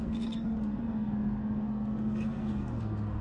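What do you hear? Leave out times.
Steady road traffic noise from cars on a busy road.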